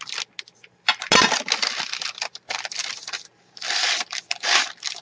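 Paper journal pages rustling and an ink pad rubbed and dabbed along their crumpled edges, in a string of short scraping strokes. A single sharp click or knock about a second in is the loudest sound.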